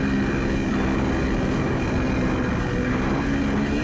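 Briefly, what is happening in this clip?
Kawasaki 650SX two-stroke twin engine of a stand-up jet ski running under way, with water spray rushing along the hull.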